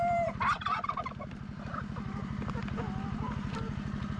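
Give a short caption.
Chickens clucking and roosters crowing in a free-range flock.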